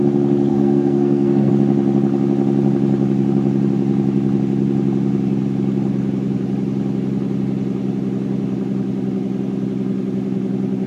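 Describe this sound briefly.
2013 Roush RS Mustang's 3.7-litre V6 starting and running with its axle-back mufflers removed.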